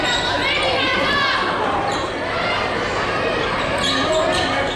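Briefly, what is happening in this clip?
A basketball game on a hardwood gym floor: the ball bounces in repeated knocks while voices from players and crowd call out, carrying in the large hall.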